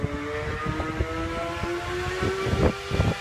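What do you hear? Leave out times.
A motor vehicle's engine running steadily, its pitch rising slowly, with low thumps of wind and handling noise on the microphone.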